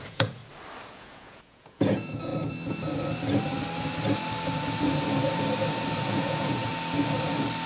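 Ortur Aufero 2 laser engraver running an engraving job: its stepper motors whir steadily as they move the laser head, starting about two seconds in after a single click and a short quiet stretch.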